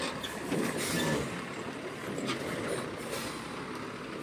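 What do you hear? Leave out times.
Cargo truck crawling over a rough, rutted dirt road: its diesel engine running under load, with scattered creaks, knocks and rattles from the body and suspension as it lurches through the ruts.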